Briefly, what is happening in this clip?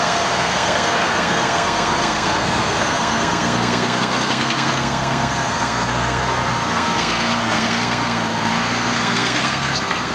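Diesel engine of an AEC Mercury dump truck running steadily as it drives across the site, its engine note stepping up and down.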